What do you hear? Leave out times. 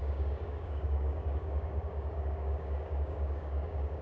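Diesel freight locomotive running with a steady, deep rumble as it moves slowly at the head of a loaded crude oil tank car train.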